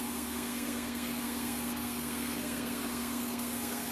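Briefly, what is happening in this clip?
Gravity-feed spray gun hissing with compressed air as it sprays paint onto a car bumper.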